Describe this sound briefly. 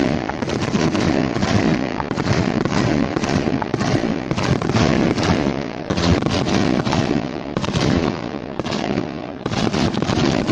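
Aerial firework shells bursting.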